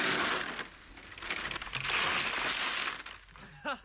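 Dry feed grain poured from a bucket in two long rushes into a plastic feed trough, partly over a bison's head and coat.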